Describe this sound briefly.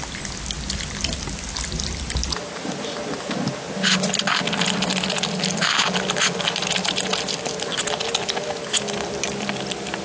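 Kalguksu noodles slurped from a bowl.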